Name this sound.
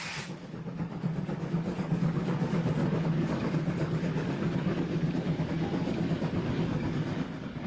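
steam locomotive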